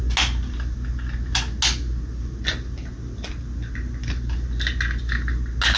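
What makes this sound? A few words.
Beyblade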